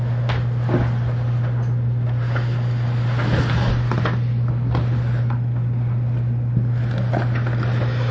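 A steady low hum, with scattered soft scratches, rustles and light knocks of cardboard as a cat moves about inside a cardboard box.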